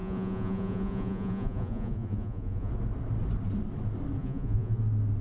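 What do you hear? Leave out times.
Nissan 350Z's 3.5-litre VQ35HR V6 at full throttle, heard from inside the cabin.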